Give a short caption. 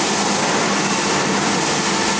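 Aluminium smelter rod straightener running: a steady mechanical hiss and hum with a few steady tones.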